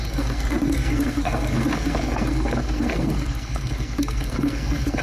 Sound effects > Objects / House appliances
MACHAppl-Samsung Galaxy Smartphone, MCU Coffee Percolator, Working, Looped Nicholas Judy TDC
A coffee percolator working. Looped.
gurgle, trickle